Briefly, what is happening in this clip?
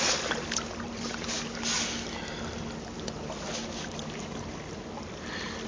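Shallow water sloshing and lapping around a hand holding a European sea bass (spigola) in it as the fish is revived for release.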